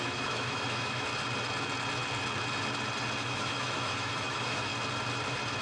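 Benchtop mini lathe running under power, its motor and gear train giving a steady whine over a low hum as the tool is fed into the spinning workpiece.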